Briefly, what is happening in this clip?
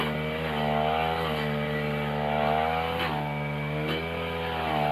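Backpack two-stroke brush cutter running at high throttle while its blade cuts grass, the engine pitch dipping and picking up again several times.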